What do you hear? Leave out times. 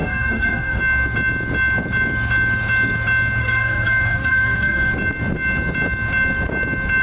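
Diesel locomotive horn on an approaching Norfolk Southern loaded train.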